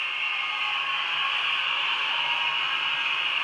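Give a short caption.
Steady room noise: an even hiss with a low hum under it.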